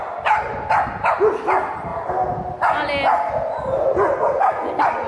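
Puppies barking and yipping in play: short sharp barks about every half second, with one longer, higher, wavering yelp about two and a half seconds in.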